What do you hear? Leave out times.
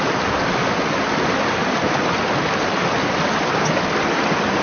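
Mountain stream running over rocks: a loud, steady, even wash of water that does not change.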